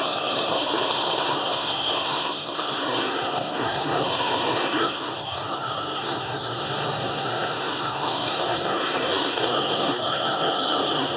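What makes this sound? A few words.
brazing torch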